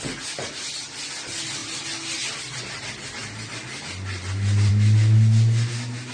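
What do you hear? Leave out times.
Sandpaper rubbed by hand along a wooden door frame: steady, rapid scratchy strokes with a couple of brief pauses.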